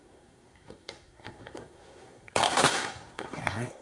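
Large sheet of vinyl wrap film being handled and squeegeed onto a car hood: a few soft clicks, then a loud half-second rustle of the film past the middle, followed by quieter rustles.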